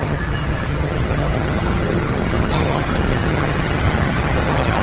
At the intersection, Traffic Sound, Through different shops and homes
Please turn up the volume
Binaural recordings, Zoom H4n+ Soundman OKM II
Zhongshan District, Taipei City, Taiwan, 17 February 2014, 16:20